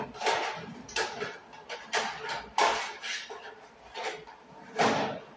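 White plastic network devices knocking and clattering against each other and the metal cabinet as they are handled, in a run of short irregular knocks about every half second.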